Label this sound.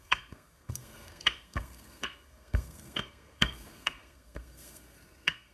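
rolling pin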